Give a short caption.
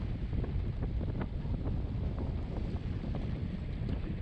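Wind rushing over the microphone of a bicycle descending at about 40 km/h: a loud, steady rumble with scattered small knocks through it.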